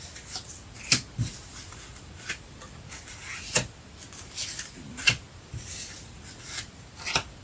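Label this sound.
playing cards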